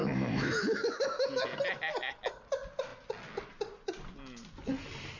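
A man laughing: a quick run of short bursts of laughter that starts suddenly and fades out about four seconds in.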